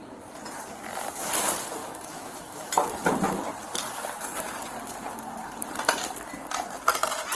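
Rustling and small metallic clinks from a police officer's gear, picked up by his chest-worn body camera as he walks, with a few sharper clinks or knocks about two and a half seconds in and again near the end.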